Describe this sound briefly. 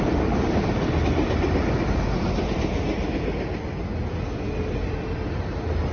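Freight train of enclosed autorack cars rolling past, a steady loud rumble with the wheels clacking over the rail joints.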